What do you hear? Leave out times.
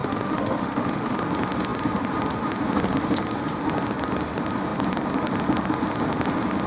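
Steady road and engine noise inside a car's cabin while it drives at highway speed, with a faint steady whine running through it.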